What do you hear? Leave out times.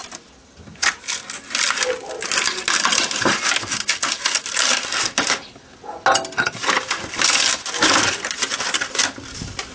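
Knife blade scraping and prying old plywood that has rotted almost to dust off a wooden board, the brittle veneer crackling and tearing away in quick irregular strokes, with a couple of short pauses.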